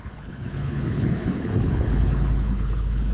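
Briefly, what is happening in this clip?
A four-wheel drive's engine and tyres driving over a rough track, heard from inside the cab as a steady low rumble.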